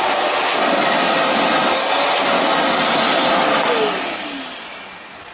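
Craftsman 9-gallon wet/dry shop vac running with a steady motor whine, its hose nozzle held to a 5-pound dumbbell that the suction can't lift. About four seconds in there is a click, and the motor winds down with a falling pitch.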